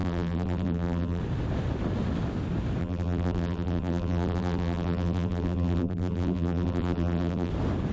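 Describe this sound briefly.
Steady wind buffeting on a GoPro action camera's microphone, with road noise from a car being driven.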